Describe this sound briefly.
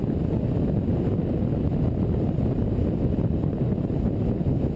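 Wind rushing over the microphone of a camera mounted on a moving motorcycle, mixed with the bike's engine and road noise: a steady, dense low rumble at cruising speed.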